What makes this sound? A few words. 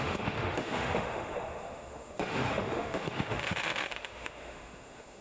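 firework barrage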